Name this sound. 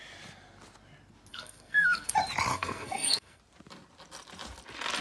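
dog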